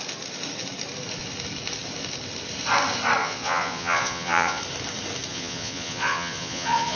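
Stick-welding arc on a steel frame, crackling and hissing steadily. About two and a half to four and a half seconds in, a run of short pitched calls sounds over it, louder than the arc.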